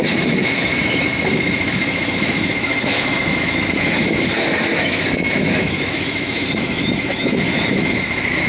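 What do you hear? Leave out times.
Bulldozer diesel engine running steadily under work, with a steady high whine over the rumble and a few brief knocks.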